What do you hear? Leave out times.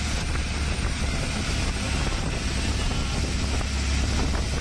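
Steady low rumble of a tow boat's motor running under way, with wind buffeting the microphone.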